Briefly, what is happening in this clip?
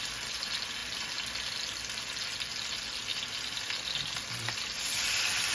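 Marinated chicken pieces sizzling as they fry in oil in a hot electric skillet while being laid in to brown.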